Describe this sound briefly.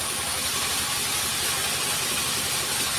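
Engine of a small portable sawmill running steadily at a constant speed.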